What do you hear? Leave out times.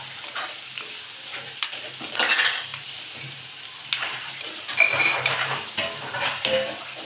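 A spatula scraping and stirring whole green chillies and spice masala around a metal kadhai, with the sizzle of the chillies frying in oil. The scraping strokes come irregularly.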